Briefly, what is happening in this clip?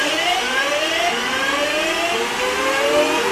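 Siemens Class 350 Desiro electric multiple unit pulling away. Its traction equipment gives a steady hum.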